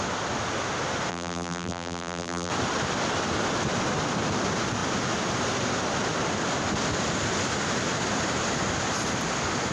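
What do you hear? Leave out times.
Sea surf breaking and washing over rocks, with wind rushing across the microphone.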